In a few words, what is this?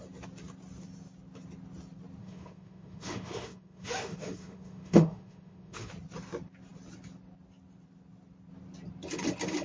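sewing machine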